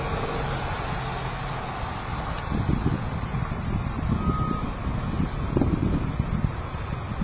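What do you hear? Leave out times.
Street noise outdoors: wind buffeting the microphone in irregular low gusts, with road traffic going by.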